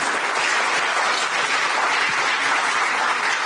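Audience applauding steadily, a dense patter of many hands clapping in a lecture hall at the close of a talk.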